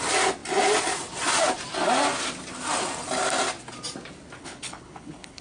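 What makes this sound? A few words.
hand saw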